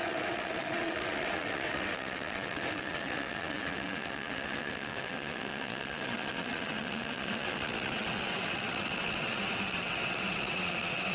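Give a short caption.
W7 series Shinkansen train pulling into the platform and braking.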